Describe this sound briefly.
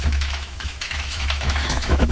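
A long metal spoon stirring ice cubes and fruit in watermelon punch held in a hollowed-out watermelon, giving irregular light clicks and clinks.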